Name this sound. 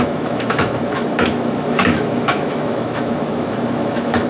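food handling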